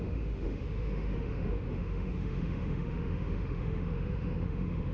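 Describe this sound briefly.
Sport motorcycle engine running at highway speed under heavy wind noise on the microphone.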